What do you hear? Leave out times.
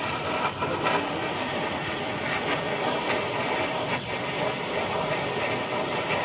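Handheld butane kitchen blowtorch burning with a steady hissing flame.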